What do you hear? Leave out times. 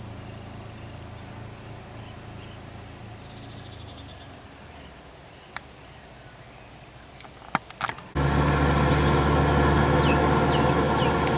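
Steady high-pitched insect drone over a low engine hum, with a few sharp clicks.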